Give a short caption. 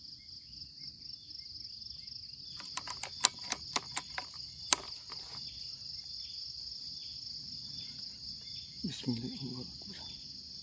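Insects trilling in a steady, high, rapidly pulsing chorus.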